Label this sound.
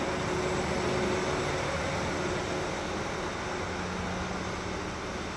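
machinery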